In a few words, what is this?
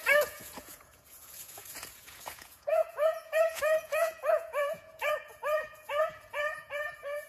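dog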